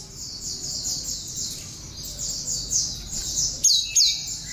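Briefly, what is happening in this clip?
Cinereous tit (gelatik batu) singing a continuous fast, high chatter filled with bar-winged prinia (ciblek) phrases.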